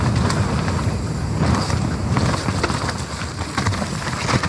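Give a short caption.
Nukeproof Mega full-suspension mountain bike descending a wet, muddy trail: tyres rolling and scrubbing through mud over a steady rush, with constant clatter and rattling from the bike over rough ground.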